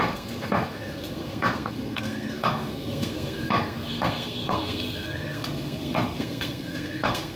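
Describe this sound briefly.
Large butcher's knife cutting and knocking on a wooden chopping block as beef is trimmed off the bone.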